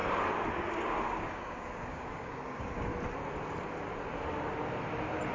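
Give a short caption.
Urban road traffic heard from a moving bicycle: cars and trucks running past.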